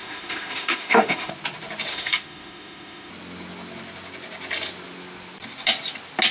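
Kitchen knife cutting raw beef into cubes on a plastic cutting board: scattered scrapes and knocks of the blade on the board, with a quieter stretch in the middle and the two sharpest knocks near the end.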